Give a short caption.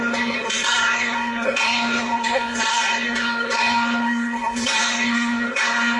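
Church bells ringing a peal.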